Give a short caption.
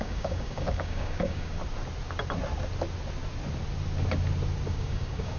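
Light, scattered clicks and taps as a spin-on oil filter is handled by hand at its mount on a jet ski engine.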